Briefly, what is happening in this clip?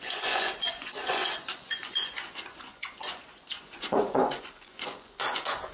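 Metal chopsticks clicking and scraping against a ceramic bowl while picking up noodles, with many short sharp clinks throughout.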